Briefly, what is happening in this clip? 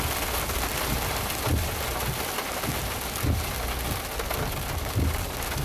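Heavy rain falling steadily on a car.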